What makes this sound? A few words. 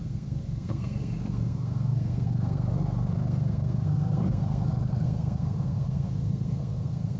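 motor vehicle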